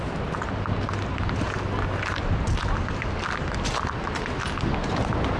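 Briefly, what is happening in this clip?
Footsteps on a gravelly, muddy creek bank: a string of irregular crunches and clicks.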